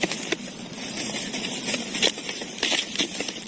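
Wind buffeting the microphone in irregular crackling gusts, with rushing noise throughout.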